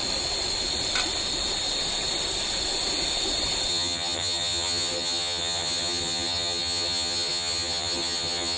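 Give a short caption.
Steady night ambience over a forest river: a continuous high-pitched insect chorus over the rush of flowing water.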